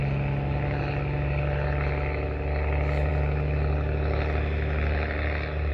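Steady low hum of an engine running at an even pitch, unchanging throughout.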